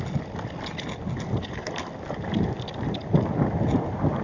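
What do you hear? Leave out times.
Mountain bike rolling over a rough dirt and stone track: a steady tyre rumble with scattered clicks and rattles, and wind buffeting the microphone.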